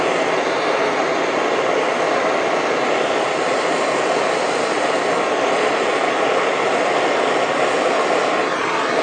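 Hand-held propane torch burning with a steady rushing hiss, its flame heating a brass lamp font to melt solder around a plug.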